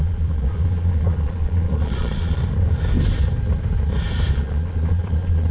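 Propane gas-log fireplace burner running just after lighting: a steady low rumble of the gas flames, with two brief faint hisses about one and a half and four seconds in.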